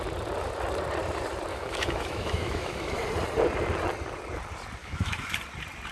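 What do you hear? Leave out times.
Ongoing bicycle-ride noise: wind rumble on the microphone with tyre and road noise and occasional rattling clicks.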